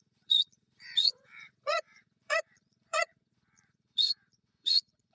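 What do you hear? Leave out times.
Grey francolin calling: a fast run of shrill notes.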